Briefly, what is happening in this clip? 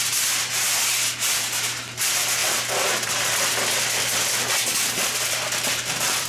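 Aluminium foil crinkling and crackling as it is folded and pressed by hand around a food packet, loud and nearly continuous.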